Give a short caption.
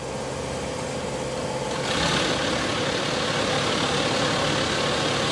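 Rotary swaging machine running with a steady, loud mechanical drone, swaging an aluminium heat-transfer tube fed into it by hand.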